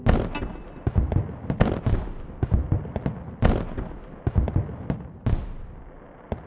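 Fireworks display: a rapid, irregular series of booming bursts with crackling between them, growing fainter toward the end.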